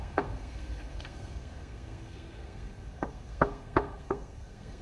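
Knuckles knocking on a wooden door: two knocks near the start, then four more in quick succession about three seconds in.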